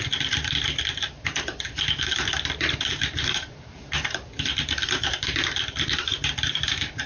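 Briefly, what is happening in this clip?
Fast, continuous typing on a Duck Orion V2 mechanical keyboard with lubed Cherry MX Vintage Black linear switches, 55 g springs and an FR-4 plate. The keys clack in a dense stream, with a few short pauses.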